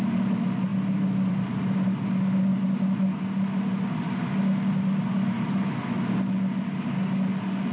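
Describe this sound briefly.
A steady low mechanical hum that does not change in pitch or level.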